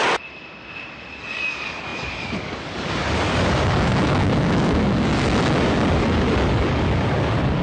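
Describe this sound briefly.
Jet engine noise on an aircraft carrier flight deck from an F/A-18's twin engines.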